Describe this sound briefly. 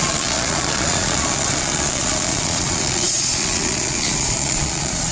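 Diesel engines of heavy trucks with trailers, one loaded with sugarcane, pulling up a steep grade as they pass close by: a steady low engine drone that swells slightly, with a few short high hisses.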